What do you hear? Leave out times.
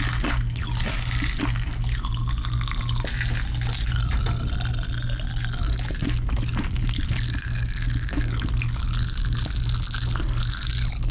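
Pop Rocks popping candy crackling in mouths held close to microphones: a dense, irregular patter of tiny pops, with a low steady hum underneath.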